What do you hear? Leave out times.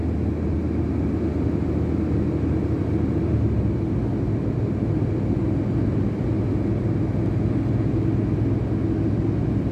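Steady road noise heard inside a vehicle cabin as it drives along a wet highway.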